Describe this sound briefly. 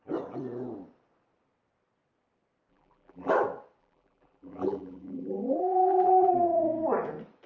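A dog vocalizing.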